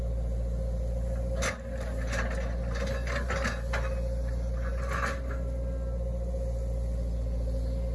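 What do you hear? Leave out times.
Hitachi Zaxis 110 hydraulic excavator's diesel engine running steadily with a steady hum over it, heard from the cab. Irregular clicks, knocks and rattles come through as the bucket scrapes and tears up grass.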